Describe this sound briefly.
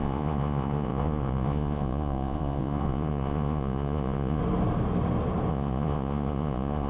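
Solaris Urbino 18 III articulated bus with a vertically mounted 265 kW DAF diesel engine and Voith automatic gearbox, running steadily.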